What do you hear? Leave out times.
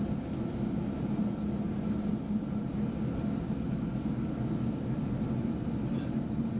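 Steady rumble of a railway passenger coach running at speed, heard from inside the carriage.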